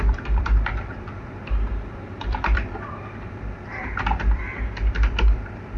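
Computer keyboard typing: three short bursts of keystrokes with pauses between them.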